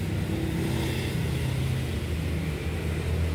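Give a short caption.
Low, continuous engine hum, like a motor vehicle running, its pitch shifting slightly.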